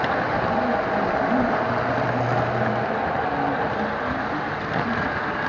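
Model train rolling along its track, heard from a camera riding on one of the cars: a steady rolling noise of wheels on rail with a few sharp clicks.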